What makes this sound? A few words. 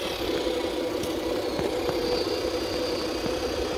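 RC truck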